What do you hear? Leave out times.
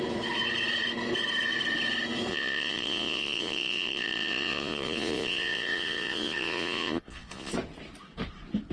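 Bandsaw running and cutting through a thick block of apple wood, a steady whine with several held tones. The wood is loaded with hidden nails, and the bandsaw blade is ruined by them.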